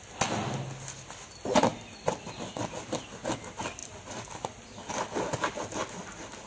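A large kitchen knife cutting through the packing tape and cardboard of a parcel box: a run of uneven scraping and ripping strokes, the loudest about one and a half seconds in.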